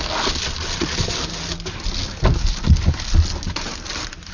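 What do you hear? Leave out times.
Reflective foil window covers crinkling and rustling as they are handled and pressed into the windows of a minivan, with irregular bumps and knocks.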